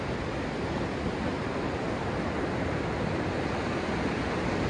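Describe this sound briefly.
Ocean surf.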